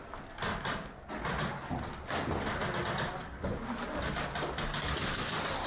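Airsoft gunfire: runs of sharp, rapid clicks in quick succession, mixed with footsteps crunching on rubble and gear rustling.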